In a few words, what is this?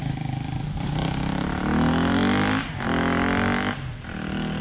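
motorcycle engine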